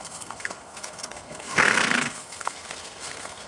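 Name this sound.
horse hooves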